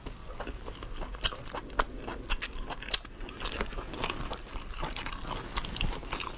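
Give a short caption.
Close-up eating sounds of a person biting, tearing and chewing braised skin-on meat on the bone, with many irregular sharp wet clicks and crunches.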